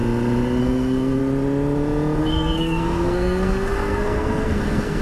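Kawasaki ZX-10R's inline-four engine pulling steadily under acceleration, its pitch rising slowly for about four and a half seconds, then dropping as the throttle eases off near the end.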